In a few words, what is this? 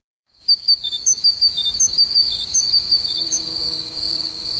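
cricket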